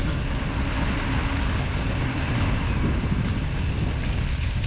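Wind buffeting the microphone of a moving mountain bike's camera, a steady rough low rumble, with tyre noise rolling on a concrete road.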